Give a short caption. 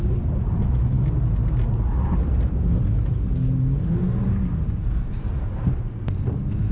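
Ford FG Falcon's engine heard from inside the cabin, its revs rising and falling again and again under throttle as the car is slid through corners, over a steady low drone.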